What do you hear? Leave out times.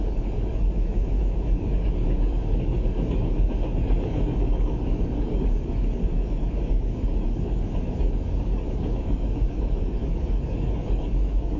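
A CSX train of empty coal hopper cars rolling past at speed, its wheels running steadily on the rails without a break, heard from inside a car.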